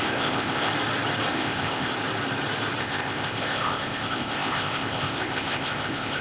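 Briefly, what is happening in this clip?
Metal-cutting vertical bandsaw running steadily, its blade working down through a metal workpiece.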